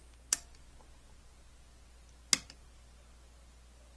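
Two sharp clicks about two seconds apart from the toggle switch on a Dumore drill press motor being flicked, with no motor sound following: the motor does not start when switched on, which the owner puts down to maybe a bad brush or a dead spot on the commutator.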